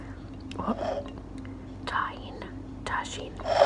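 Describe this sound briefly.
A woman whispering in short phrases with pauses between them.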